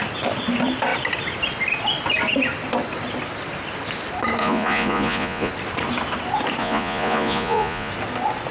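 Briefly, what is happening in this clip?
Light metal clinks and knocks as parts at the timing-gear end of a diesel engine are pried and worked loose by hand.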